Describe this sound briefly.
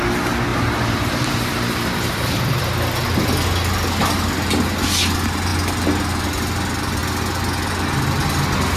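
Steady low rumble and hum around a Mitsubishi Elepet Advance V passenger elevator as it is called and boarded.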